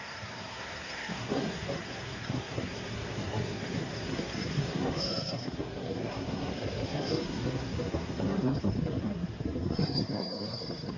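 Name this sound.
crowd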